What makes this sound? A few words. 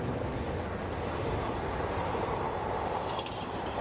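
train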